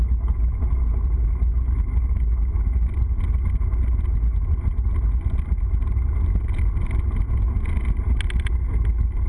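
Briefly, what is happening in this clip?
Wind buffeting a moving action camera's microphone: a loud, steady low rumble, with scattered knocks and rattles from riding over a dirt trail and gravel.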